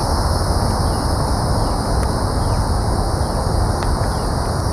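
A steady, high insect chorus over a low rushing noise from the wood fire burning hard in a bucket stove, with a faint crack or two near the end.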